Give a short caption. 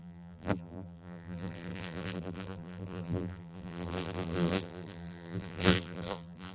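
A hand rummaging through a small handbag, its contents rustling, and a soft plastic pack of wet wipes crinkling as it is pulled out.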